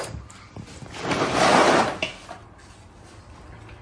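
A brief rustle of things being handled while a suitcase is packed, about a second long and starting about a second in, followed by a few faint knocks.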